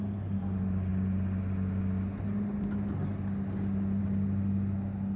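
Caterpillar 325LN tracked excavator's diesel engine running steadily while the machine raises its boom and swings.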